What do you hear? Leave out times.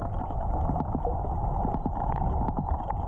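Underwater sound picked up by a submerged camera: a steady rushing wash of water, with faint dolphin clicks scattered through it and a few short whistles.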